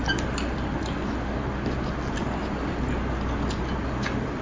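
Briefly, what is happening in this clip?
A person chewing food close to the microphone, with small irregular mouth clicks and smacks, over a faint steady low hum.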